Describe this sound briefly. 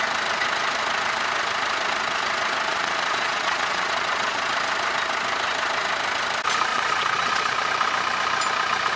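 Vintage tractor engines running steadily while pulling a plough through the field.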